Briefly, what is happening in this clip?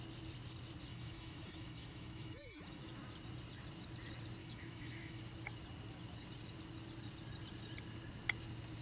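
Red avadavat (strawberry finch) calling.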